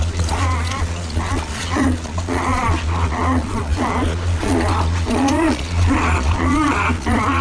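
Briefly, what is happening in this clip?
Newborn Alaskan Malamute puppies, a day old, squeaking and whimpering over and over in short, wavering high cries, with a steady low hum underneath.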